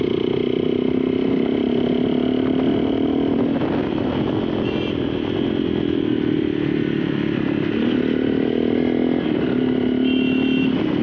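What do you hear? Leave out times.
A motorcycle engine running steadily while riding, its pitch dropping and rising a few times as the speed changes.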